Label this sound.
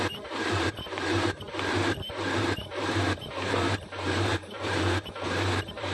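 bag making machine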